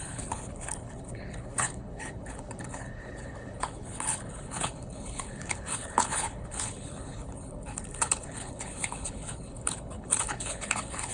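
String being pulled through the notches of a cardboard loom and the cardboard handled: irregular light scratches, rustles and small clicks.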